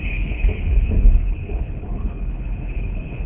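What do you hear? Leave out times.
Cabin noise inside a high-speed train running at speed: a steady low rumble with a steady high-pitched whine on top.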